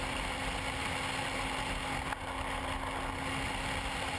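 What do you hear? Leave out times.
BMW motorcycle's engine running at a steady cruise, a constant drone with no revving, under heavy wind and road rush on the microphone.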